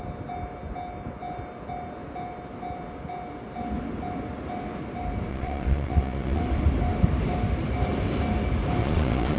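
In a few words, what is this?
freight train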